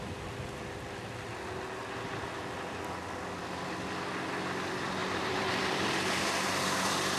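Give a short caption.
Outboard motor of a small fibreglass motorboat running at speed.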